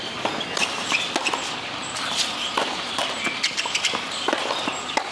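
Tennis balls struck by rackets and bouncing on a hard court during a serve and rally: a series of sharp, separate pops, roughly one every half second to a second.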